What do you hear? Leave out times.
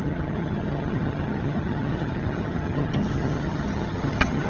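Steady low rumble of a stationary car heard from inside its cabin, the engine idling, with distant road traffic.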